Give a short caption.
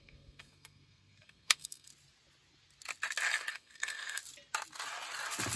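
Clicks and knocks of a manual coffee grinder and its glass container being handled and set down on a wooden shelf.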